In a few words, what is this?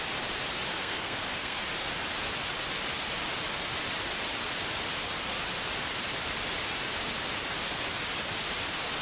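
static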